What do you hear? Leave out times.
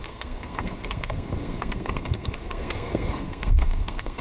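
Keys of a handheld calculator being pressed in quick, irregular runs of clicks as figures are keyed in.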